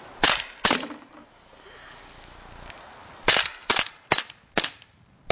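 Winchester M1911 CO2 blowback BB pistol firing seven sharp shots: two in quick succession, a pause of about two and a half seconds, then five more at roughly two a second.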